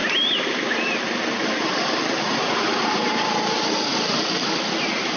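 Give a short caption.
Outdoor forest ambience.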